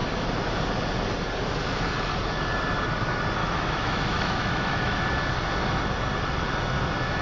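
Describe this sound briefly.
Helicopter's turbine engine and rotor running in flight, heard inside the cabin: a loud, steady drone with a thin high whine on top.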